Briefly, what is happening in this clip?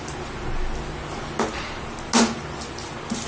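Sharp clicks and taps of hard plastic toy doctor-set pieces being handled and set down on a tabletop.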